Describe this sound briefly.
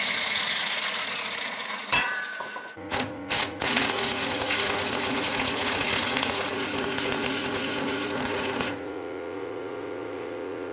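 Angle grinder cutting through steel box section.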